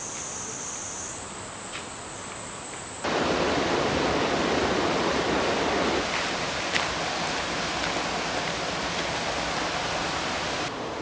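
Outdoor ambience: a steady high-pitched insect buzz over faint hiss, cut off sharply about three seconds in by a louder, even rushing noise that changes near the middle and stops abruptly near the end.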